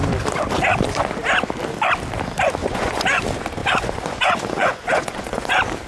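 Young beagle pup baying on a rabbit's scent line: short, chopping barks, just under two a second. A hound giving tongue like this is on the track.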